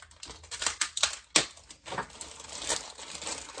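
Clear plastic kit bag crinkling and rustling as it is handled and opened to take out a plastic sprue, with irregular sharp crackles, the sharpest about one and a half seconds in.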